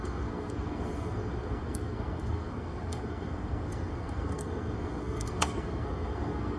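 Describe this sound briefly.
Steady low background hum with a few light clicks from small plastic parts being handled.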